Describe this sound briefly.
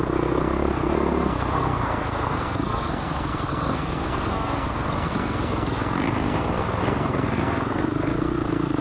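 Dirt bike engine running under load, its pitch rising and falling repeatedly as the throttle is opened and closed.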